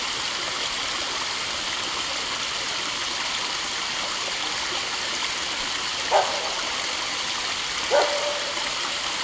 Rataje nad Sázavou, Česko - sníh a psi
procházks ve sněhu pod Pirksteinem kolem psů